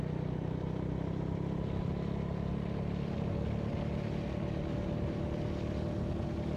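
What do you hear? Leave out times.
Motorcycle engine running under way, with heavy wind buffeting the microphone.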